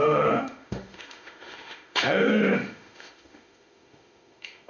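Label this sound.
human voice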